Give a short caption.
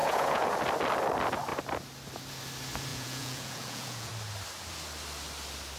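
Small boat under way: heavy wind buffeting the microphone and water rushing past the hull, with the boat's engine running at a steady pitch.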